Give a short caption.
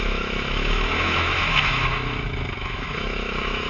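Single-cylinder engine of a 2009 BMW G450X dirt bike being ridden, its revs rising and falling continually, with clattering from the bike over rough ground.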